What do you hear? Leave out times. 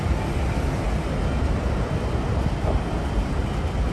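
Steady low rumble of road and wind noise from a moving car.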